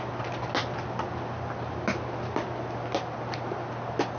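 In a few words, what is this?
rain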